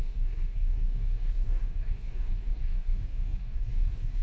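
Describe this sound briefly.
Steady low rumble of a car driving slowly in city traffic, heard from inside the cabin.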